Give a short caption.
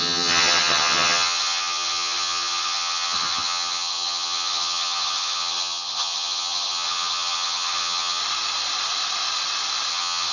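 Sangean pocket FM radio tuned to 98.8 MHz giving steady interstation hiss, turned up loud, while the kit radio's local oscillator is tuned toward that frequency.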